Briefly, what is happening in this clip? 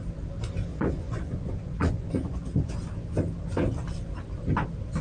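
Hens pecking and scratching in the coop: irregular taps and clicks.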